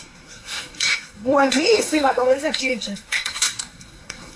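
A metal spoon clinking and scraping against a plate of food as it is eaten, heard as a run of sharp clicks. About one and a half seconds in, a brief voice-like sound rises and falls in pitch for about a second and a half, louder than the clinks.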